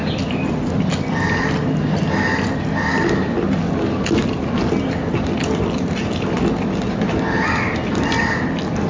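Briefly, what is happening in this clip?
Close-up chewing and wet mouth sounds of a man eating rice with mashed fish by hand.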